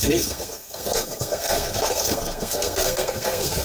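Boxes and packaging being rummaged on a high shelf: a run of short knocks, scrapes and rustles as a part is pulled down.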